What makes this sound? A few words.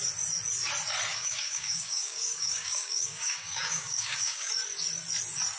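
insects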